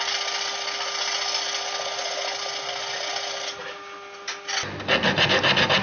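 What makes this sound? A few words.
sandpaper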